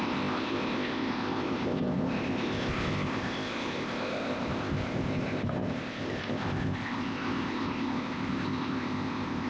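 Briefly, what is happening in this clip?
Commercial rooftop HVAC unit running with its compressor and condenser fan: a loud, steady mechanical hum.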